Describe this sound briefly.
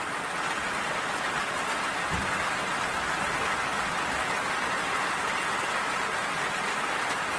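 Steady rain falling and pattering on surfaces, an even hiss.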